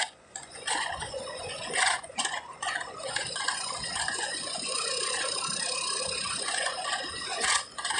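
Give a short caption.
Rattling and knocking inside a moving car's cabin over steady road and engine noise.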